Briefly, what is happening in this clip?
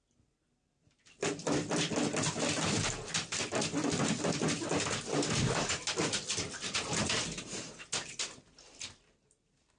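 Golden retriever digging in a wet bathtub: rapid bursts of claws scratching and splashing on the tub floor, with two brief pauses.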